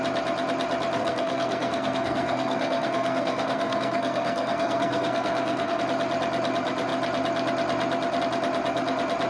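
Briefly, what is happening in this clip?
Janome domestic sewing machine running steadily at speed, its needle stitching rapidly in free-motion stitching with a steady motor hum.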